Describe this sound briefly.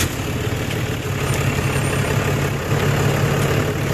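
A few sharp metal clanks and knocks from the steel plow mount being handled.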